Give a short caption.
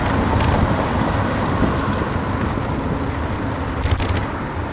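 Bicycle riding noise: wind on the bike-mounted camera's microphone over a steady rumble of tyres on the road.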